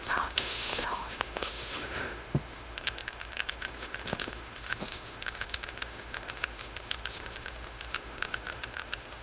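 Rapid, irregular clicking of a metal tongue ring against the teeth, made right at a microphone held against a face mask. It starts after a couple of seconds of breathy, whispery mouth sounds.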